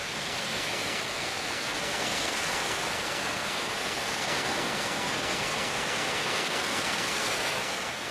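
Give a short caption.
Small Baltic Sea waves breaking and washing up a sandy beach.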